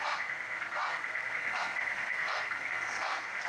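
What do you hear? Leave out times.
HO scale model train running.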